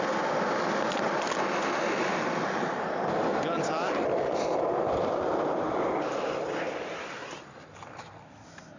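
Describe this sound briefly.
Skateboard wheels rolling on a hard court surface close to the microphone.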